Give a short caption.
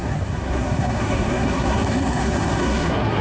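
MBTA commuter rail train passing below, its coaches' steel wheels rolling steadily over the track.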